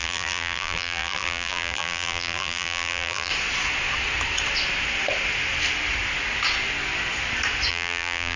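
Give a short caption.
Yogurt being scraped out of a plastic cup onto avocado in a plastic chopper bowl: faint scraping with scattered light clicks and taps.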